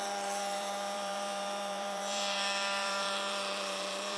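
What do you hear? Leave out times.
Table-mounted router with a coping bit and a dust collector starting up and running with a steady hum, whose pitch rises as they come up to speed.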